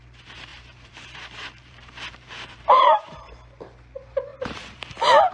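A person's voice: quick breathy huffs, then two loud, squealing cries that bend in pitch, about three and five and a half seconds in.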